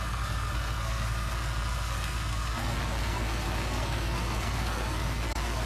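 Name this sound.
tractor thresher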